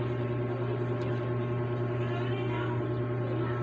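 Steady low electrical hum with evenly spaced overtones, unchanging in pitch and level.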